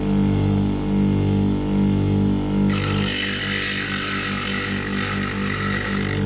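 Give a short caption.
Bench grinder motor running with a steady hum.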